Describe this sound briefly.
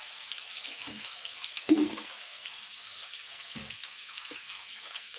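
Green chilli, coriander and garlic paste with turmeric sizzling in hot oil in an aluminium kadhai, a steady hiss. A few light knocks break in.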